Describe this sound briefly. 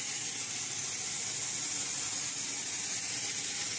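Sawmill band saw running with a steady high hiss while sugi (Japanese cedar) beams are ripped on its carriage.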